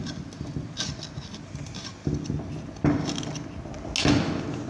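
Steel T-bar socket tool clicking and knocking against the bolts of a Hero Honda Splendor engine's right crankcase cover as the bolts are tightened. Short metal clicks run throughout, with sharper knocks about three seconds in and the loudest about four seconds in.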